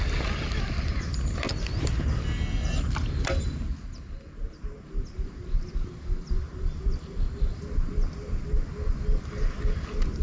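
Two sharp clicks about two seconds apart over a steady rushing noise, then a fishing reel being wound in a steady rhythm, about two turns a second, as the lure is retrieved.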